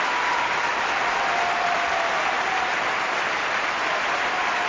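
Steady applause from an audience, with a faint steady tone running beneath it.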